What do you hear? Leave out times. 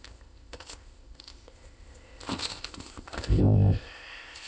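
Foil Pokémon booster pack wrapper crinkling and being torn open, with light handling clicks.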